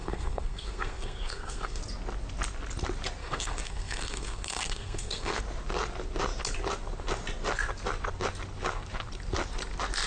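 A person chewing and crunching food close to the microphone: irregular soft crunches, with a louder crunch about four and a half seconds in.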